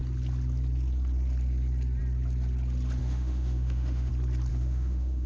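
Steady low drone of a boat engine running at constant speed, with a few faint ticks on top.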